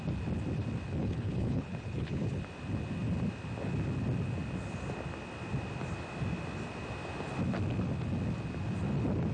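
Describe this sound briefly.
Wind buffeting a camcorder microphone: a low rumble that rises and falls in gusts, with a thin steady high whine underneath.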